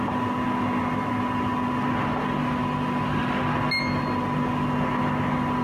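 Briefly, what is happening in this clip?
Zeiss Contura coordinate measuring machine giving four short beeps, one each time its probe touches the wall of a bore and records a point while a circle is being measured. A steady electrical hum runs underneath.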